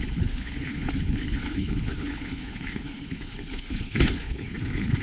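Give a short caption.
Mountain bike riding fast down a rough dirt trail: a steady rumble of wind on the microphone and tyres on dirt and rock, broken by a few sharp knocks and clatters from the bike.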